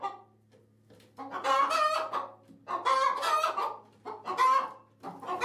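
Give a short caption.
Chickens clucking loudly, one call after another.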